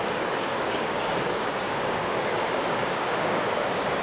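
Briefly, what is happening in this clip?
Ocean surf: a steady, even rush of waves breaking on a shore.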